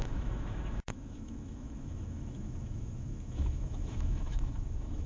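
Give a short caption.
Car cabin noise while driving: a steady low rumble of engine and road.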